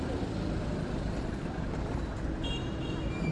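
Street traffic noise: steady, continuous vehicle sound, with a brief high-pitched beep about two and a half seconds in.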